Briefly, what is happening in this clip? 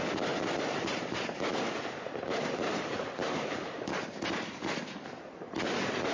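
Luypaers Asiatic Cheetah 100-shot fireworks cake firing shot after shot: a dense, overlapping string of launches and aerial bursts with no real pause.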